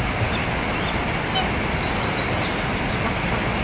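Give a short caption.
Black swan cygnets peeping.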